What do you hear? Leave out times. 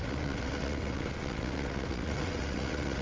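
Orion VII compressed-natural-gas transit bus heard from inside the cabin, its engine idling with a steady low rumble while stopped.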